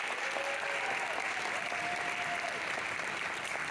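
Audience applauding steadily, a dense, even clapping from a large crowd.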